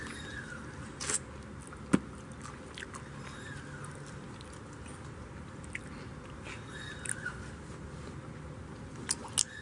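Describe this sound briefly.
Scattered sharp clicks and ticks over a steady low background hum.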